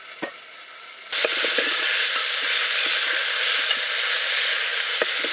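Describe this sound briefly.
Food frying in a pan, with a steady sizzle and a few faint ticks.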